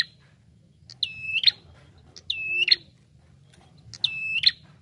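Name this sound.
tailorbird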